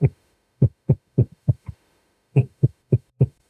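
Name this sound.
thumps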